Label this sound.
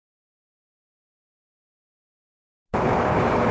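ambient noise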